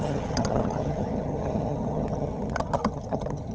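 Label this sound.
bicycle wind noise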